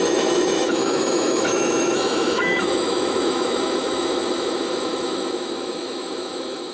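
Stepper motors of a CNC XY stage running as the stage plots with a marker: a steady mechanical hiss with high whining tones that jump to new pitches every few tenths of a second as the moves change. From about three seconds in the tones hold steady and the whole sound fades gradually.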